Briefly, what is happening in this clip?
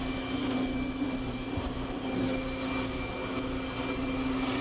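Corded electric leaf blower running with a steady motor whine.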